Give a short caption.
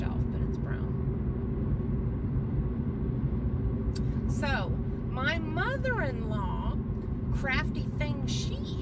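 Steady road and engine noise inside a moving car's cabin: a low drone.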